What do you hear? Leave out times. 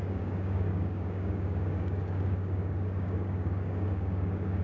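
Cabin sound of a Saab 2000 turboprop airliner in flight: the steady drone of its two Rolls-Royce AE 2100 turboprop engines and propellers, a deep even hum over a constant rush of noise.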